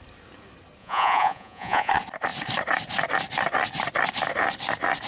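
Mustard seeds being ground wet on a stone grinding slab (shil-nora), the grinding stone rasping over the slab. A short scrape comes about half a second in, then quick back-and-forth strokes, about four to five a second, from about one and a half seconds in.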